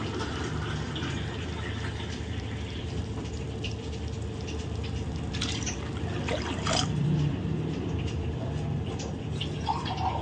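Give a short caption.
Water poured from a glass into a hot kadai of sautéed vegetables.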